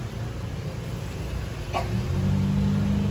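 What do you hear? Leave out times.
Motor vehicle engine passing on the street.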